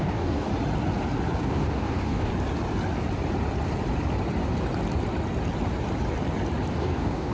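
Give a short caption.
Steady rush of a fast-flowing river in spate, its water running high and forceful from an open check-dam gate.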